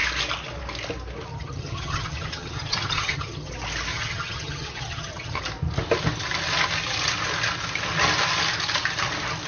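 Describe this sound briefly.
Kitchen tap running into a stainless-steel sink while clams are rubbed and rinsed by hand in a metal colander, with frequent small clicks of the shells knocking together. This is the clams being washed free of sand.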